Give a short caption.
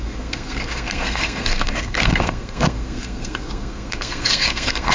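Handling noise.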